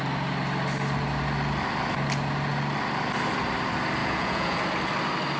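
Heavy truck engine running steadily with a low drone, which steps briefly up in pitch about two seconds in.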